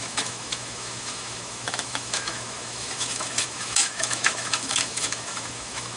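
Scattered light clicks and taps of metal and polymer parts as a tactical stock is handled and fitted onto a 20mm big-bore air rifle, with one sharper click about four seconds in.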